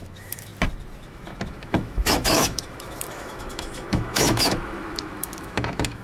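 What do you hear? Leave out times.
Cordless power driver spinning in several short bursts on the skid-plate screws under the car.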